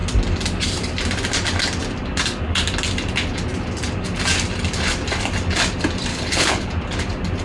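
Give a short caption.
Trading-card pack wrapper crinkling and tearing as it is ripped open by hand.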